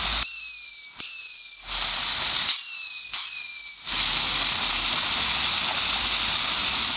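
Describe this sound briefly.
Ground fountain firework spraying sparks.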